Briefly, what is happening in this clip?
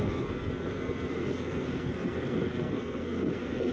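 Kubota U50-5 mini excavator's diesel engine running steadily while the operator swings the cab and works the boom.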